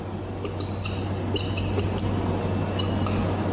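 A bird chirping repeatedly in the background: a string of short high chirps, some drawn out a little, stopping about three seconds in, over a steady low hum.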